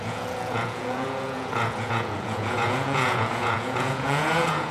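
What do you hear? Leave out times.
Racing car engine revving over and over, its pitch rising and falling repeatedly without settling.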